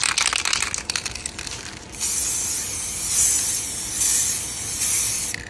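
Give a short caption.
An aerosol spray-paint can shaken hard.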